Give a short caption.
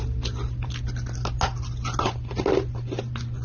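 Biting and chewing KFC masala fried chicken close to the microphone.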